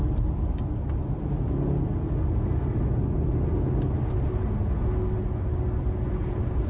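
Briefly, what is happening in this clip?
2009 Maserati Quattroporte's V8 engine and road noise heard from inside the cabin while driving, a steady low drone.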